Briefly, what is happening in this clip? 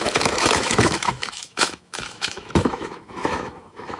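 Hands pulling foil-wrapped trading card packs out of a cardboard Panini Prizm Draft Picks box: foil wrappers crinkling.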